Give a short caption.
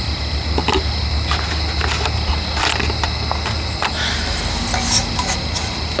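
Scattered light clicks and taps of hands at work: a golf-cart solenoid being handled against a metal controller mounting plate while the camera is moved. A low steady hum lies under them.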